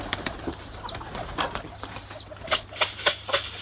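Pigeons' wings flapping as the birds fly down and land: a run of sharp wing claps, strongest and quickest near the end.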